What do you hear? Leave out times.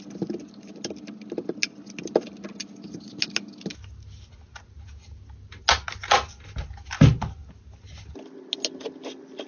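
Scattered clicks and knocks of a DSLR camera body and its nylon strap with buckles being handled.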